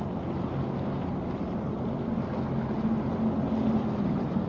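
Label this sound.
ship engine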